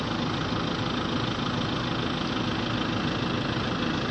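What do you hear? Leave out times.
Pickup truck engine idling steadily, with no revving.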